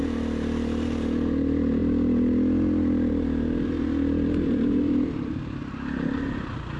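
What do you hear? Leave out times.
Dirt bike engine running under load on a rough, rocky climb, its pitch rising and falling with the throttle.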